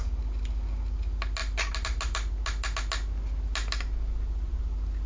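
Metal retention lever and load plate of an AMD AM5 CPU socket being pushed down to lock the processor in: a run of small, light clicks and ticks, with a louder click near the end.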